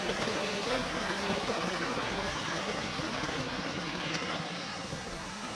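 Small snowmelt stream splashing and trickling over rocks: a steady rushing hiss that grows a little fainter near the end.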